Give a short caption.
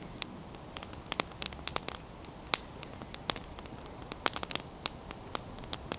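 Wood campfire crackling, with frequent sharp, irregular pops.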